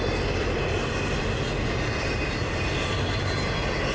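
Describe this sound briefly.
Cars of a CSX double-stack intermodal freight train rolling past: a steady noise of steel wheels running on the rails.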